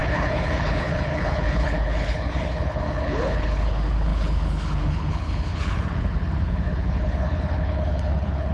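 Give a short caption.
CSX diesel freight locomotive's engine running with a deep, steady drone as the locomotive moves past.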